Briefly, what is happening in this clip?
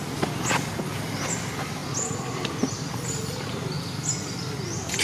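Outdoor ambience.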